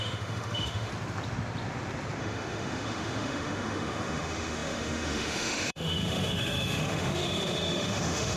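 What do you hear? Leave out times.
Street traffic.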